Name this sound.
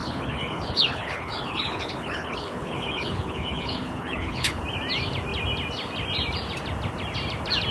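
bird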